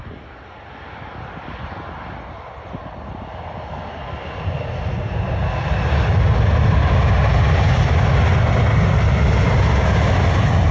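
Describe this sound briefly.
Boeing 787 airliner landing.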